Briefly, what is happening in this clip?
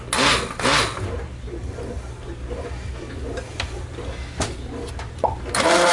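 Immersion (stick) blender running in a tub of cold-process soap batter, its motor humming steadily.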